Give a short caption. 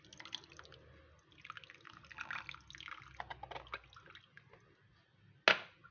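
Water poured in several short bursts from a small glass bowl into a pan of rice, splashing into the liquid already there.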